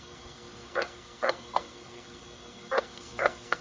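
Icom IC-R20 communications receiver running a band-scope sweep. Its speaker gives short bursts of radio noise in groups of three, the groups about two seconds apart, over a faint steady hum.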